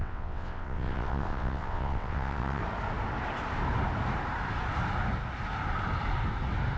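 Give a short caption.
Wind buffeting the microphone: a steady low rumble with an even hiss above it.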